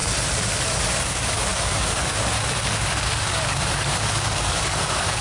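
Fountain water jets splashing steadily into a basin: an even rushing hiss with no breaks.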